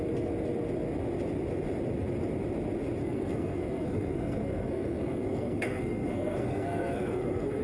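Industrial robot arm moving, its servo drives whining up and down in pitch near the end, over a steady factory machinery hum. A sharp click comes about two thirds of the way in.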